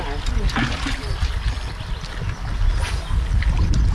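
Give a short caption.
River water lapping and sloshing around a log at the bank, with a steady low rumble of wind on the microphone and scattered light clicks.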